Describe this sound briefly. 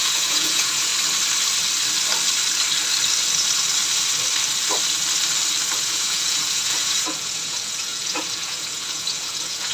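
Salmon fillets frying skin side down in olive oil on low heat in a nonstick pan.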